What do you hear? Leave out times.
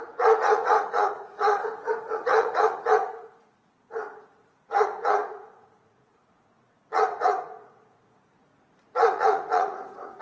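A dog barking in bursts, sometimes a single bark and sometimes a quick run of several barks.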